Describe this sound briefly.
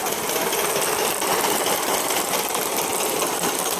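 Gauge 1 live-steam model of a BR Standard Class 9F locomotive running under steam, its exhaust beating in a fast, rapid rhythm.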